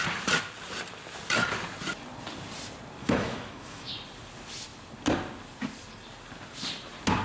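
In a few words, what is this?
tool strikes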